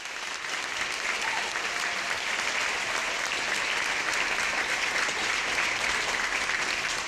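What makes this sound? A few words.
applause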